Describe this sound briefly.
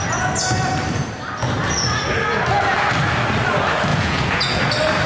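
Basketball dribbled and bounced on a wooden sports-hall floor during play, with players' and spectators' voices calling out throughout.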